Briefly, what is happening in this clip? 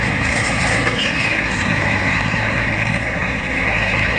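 Heavy diesel earthmoving machinery working: an engine runs steadily.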